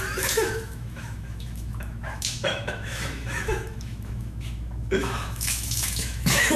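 Milk pouring and splashing off the edge of a tilted baking sheet onto clothes and the floor, in several spills, the loudest near the end, with laughter mixed in.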